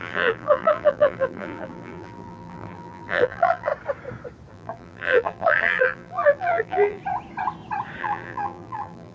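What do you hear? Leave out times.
Domestic turkey gobbling: four bursts of rapid, rattling notes.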